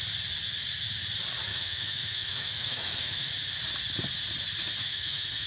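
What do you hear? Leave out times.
Steady, high-pitched insect chorus, an unbroken shrill drone, with a few faint soft knocks underneath.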